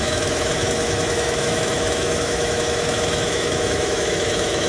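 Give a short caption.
Foam paint roller machine running steadily.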